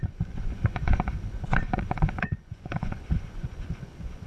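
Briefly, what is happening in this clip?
Irregular sharp clicks and knocks, a few with a brief ring, over a low rustle: footsteps and handled gear of someone moving through rocky desert brush.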